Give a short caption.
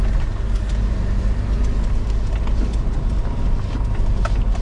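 A vehicle's engine and drivetrain running steadily, heard from inside the cab while driving over a rough dirt road, with scattered light knocks and rattles from the bumps.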